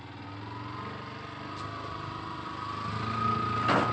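Motorcycle engine running as the bike pulls away, getting louder as it picks up speed. One sharp knock near the end.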